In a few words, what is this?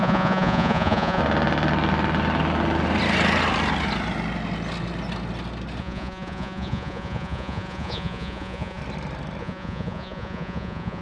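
vehicle engine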